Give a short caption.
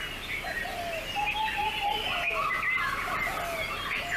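Many birds chirping and calling at once: a dense, unbroken chorus of short high chirps with lower, repeated calls mixed in.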